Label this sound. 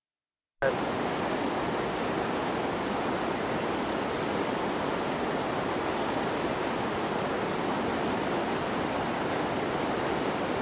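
rapids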